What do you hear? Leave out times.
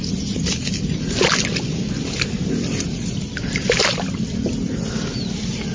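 Wading through shallow water and grass: soft, steady sloshing.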